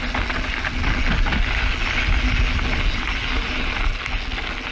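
Mountain bike rolling over a loose gravel trail: the tyres crunch, the bike rattles with scattered sharp clicks, and wind rumbles on the camera's microphone.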